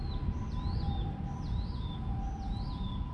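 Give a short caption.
An emergency vehicle's two-tone siren, alternating steadily between a higher and a lower pitch, over a constant low rumble.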